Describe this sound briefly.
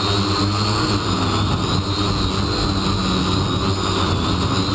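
X525 quadcopter's electric motors and propellers whining in flight, heard from a camera mounted on its frame, over a steady rush of air.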